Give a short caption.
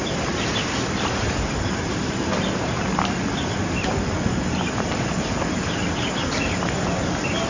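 Footsteps along a dirt forest trail, with outdoor ambience and a scatter of small ticks.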